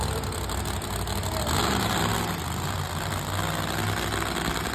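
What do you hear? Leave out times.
Monster truck engine running with a loud, deep, steady rumble.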